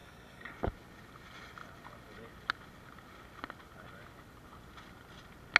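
Small fish being handled on a plastic tarp: a few scattered sharp taps and clicks with a dull thump about a second in, the sharpest tap near the end, over a quiet background.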